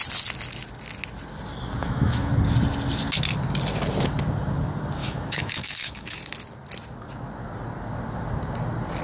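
Dry, curled fallen leaves crunching and crackling as a child's sandal sole presses them flat against asphalt. The loudest crunches come shortly after the start and about five and a half seconds in, with smaller crackles between.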